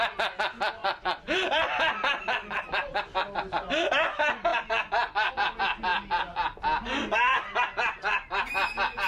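A man laughing on and on in a long, rapid "ha ha ha", about five laughs a second, each rising and falling in pitch.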